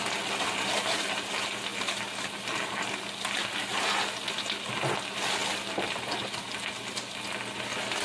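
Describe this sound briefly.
Potatoes, onions and steak frying in a skillet: a steady sizzle, with a few sharp scrapes and taps of a utensil stirring them in the pan.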